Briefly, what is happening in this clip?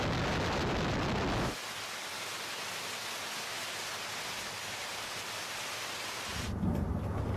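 Storm wind and heavy rain as a steady roar.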